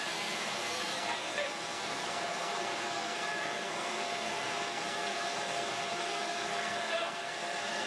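Steady mechanical whirring with a faint high whine held at a constant level, from machinery running nearby; faint voices come in briefly about a second in and near the end.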